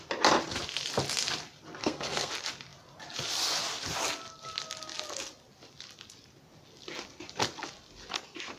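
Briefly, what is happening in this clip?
Bubble wrap crinkling and rustling in irregular bursts as it is pulled and torn open from around a boxed tripod.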